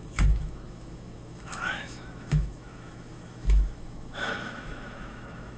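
Three sharp knocks, the loudest about half a second in, as the opened Nvidia Shield TV Pro console and its parts are handled on a wooden desk. Two short sigh-like breaths come between the knocks.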